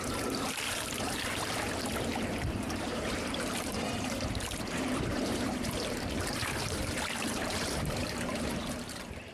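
Water trickling and splashing, fading out near the end.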